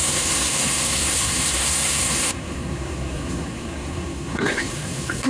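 Mutton liver masala sizzling in a steel pan as it is fried down to cook off its liquid. About halfway the sizzle drops away abruptly to a low dull hum, and near the end come a couple of sharp metal knocks as the pan's steel lid is handled.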